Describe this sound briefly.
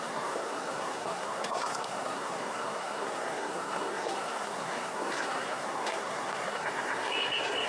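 Small waves washing over a pebble beach as a steady hiss.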